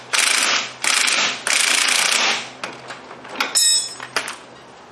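A DeWalt cordless power driver runs a nylock nut down onto a mower's caster wheel axle in four short bursts, tightening it until the wheel drags. About three and a half seconds in comes a brief metallic clink and ring.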